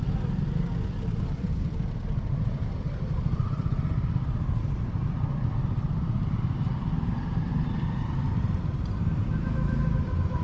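Motorcycle engine running with a steady low drone, and faint voices in the background.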